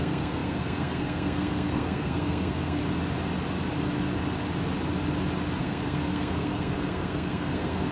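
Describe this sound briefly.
Steady machinery hum with a few low, constant tones over an even rumble, unchanging throughout.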